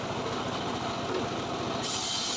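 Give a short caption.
Homemade circular sawmill's blade cutting lengthwise through a log.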